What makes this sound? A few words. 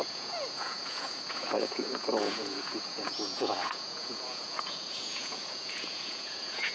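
insects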